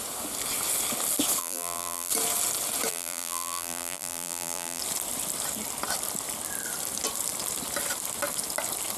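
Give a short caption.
Onions and spice pastes frying in mustard oil in a metal karahi, sizzling, with a steel spatula clicking and scraping against the pan as it stirs.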